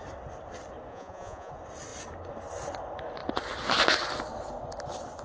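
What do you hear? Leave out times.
A wooden paddle stirring peanuts in a large aluminium boiling pot.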